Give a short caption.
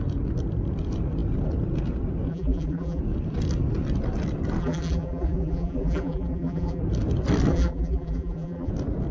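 Velomobile rolling over a rough, bumpy path: a steady low rumble from the tyres and body shell.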